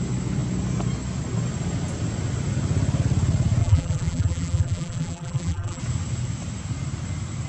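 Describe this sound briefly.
A motor running steadily with a low, even hum.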